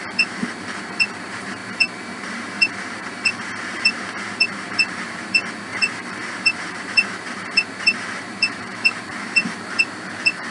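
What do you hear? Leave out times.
Ghost-box phone app running.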